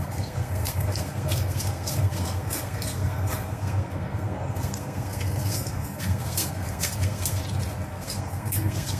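Lemon squeezed by hand over chicken pieces in a cooking pot: faint, irregular wet squeaks and drips, many short ticks, over a steady low hum.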